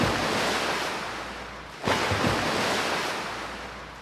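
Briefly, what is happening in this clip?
Loud hissing, rushing noise like surf, in two long surges.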